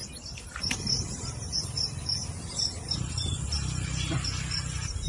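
Cricket-like chirping: short high chirps repeating evenly about three times a second, over a low rumble that is the loudest sound.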